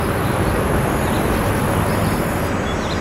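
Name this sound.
outdoor ambience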